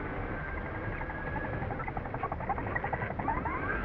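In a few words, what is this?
model motor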